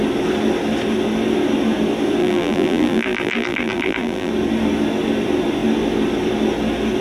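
Steady low room hum, with a quick run of about seven light clicks or taps about two and a half seconds in, lasting about a second.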